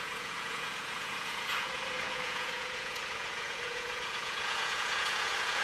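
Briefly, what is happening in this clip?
Mitsubishi Fuso Aero Ace coach driving past and pulling away.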